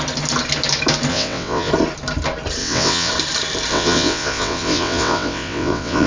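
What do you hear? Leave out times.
Kitchen faucet running a thin stream into a stainless steel sink basin.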